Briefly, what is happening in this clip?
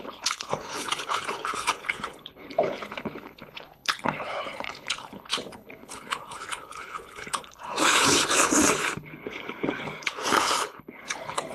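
Close-miked eating of instant ramyeon with Vienna sausages and dumplings: chewing and biting with wet mouth clicks, and loud slurps of noodles.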